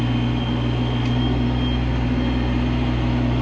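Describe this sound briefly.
Mahindra eMax 20S subcompact tractor's three-cylinder diesel engine running at a steady speed, with no revving up or down.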